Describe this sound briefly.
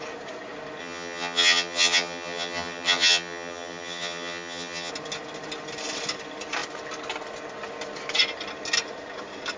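Scattered sharp clicks and knocks of screws and tools as the steel stand legs are fitted to a bandsaw, over a faint steady hum.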